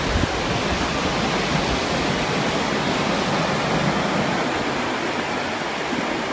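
Ocean surf washing steadily, an even hiss with no single wave standing out.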